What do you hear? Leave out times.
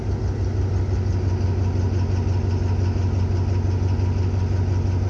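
Alsthom diesel-electric locomotive 4226 idling while standing, a steady deep engine hum.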